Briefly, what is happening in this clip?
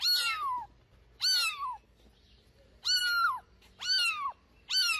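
Kittens meowing. First a few high mews from newborn kittens.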